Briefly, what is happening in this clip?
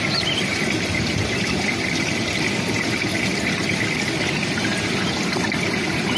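Water trickling and running steadily over stones in a small stream.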